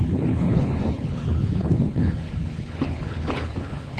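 Wind rumbling on the microphone and bicycle tyres rolling on pavement while riding a mountain bike, with a few faint clicks about three seconds in.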